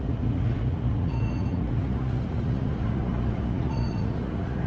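Steady low hum of an elevator cab, with two short high beeps about two and a half seconds apart.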